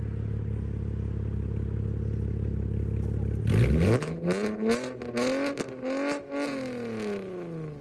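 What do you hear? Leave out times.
Chevrolet Camaro RS's V6 engine idling steadily.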